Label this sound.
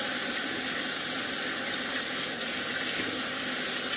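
water tap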